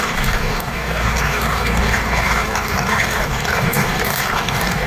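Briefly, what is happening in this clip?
Small screwdriver working the screw of a laptop's Wi-Fi card, giving light metallic clicks and taps.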